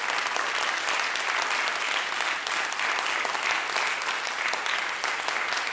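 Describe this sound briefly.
Audience applauding steadily: dense, even clapping from a concert hall full of listeners.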